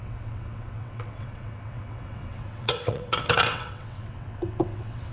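Metal spoon knocking and scraping against a small glass bowl, a few sharp clinks about two and a half seconds in and two lighter ones near the end, over a steady low hum.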